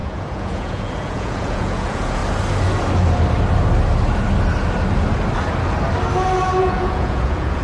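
City street traffic: a steady rumble of passing vehicles that swells in the middle, with brief pitched whines about two and a half seconds in and again near the end.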